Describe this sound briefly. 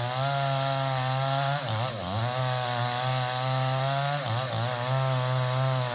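New West 588 two-stroke chainsaw cutting into a ketapang trunk at full throttle, its pitch wavering under load.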